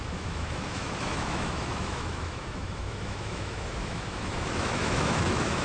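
Sea waves washing: a steady rush of surf that swells about a second in and again near the end.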